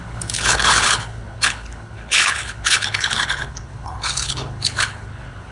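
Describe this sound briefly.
Thin clear plastic tubs crinkling and scraping as they are handled: a series of short, irregular crackles.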